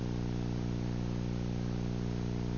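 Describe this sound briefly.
A steady, unchanging low hum with an even hiss over it.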